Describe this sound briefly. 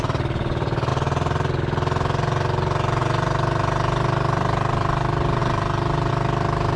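Motorized bangka's inboard engine running steadily under way, with an even drone.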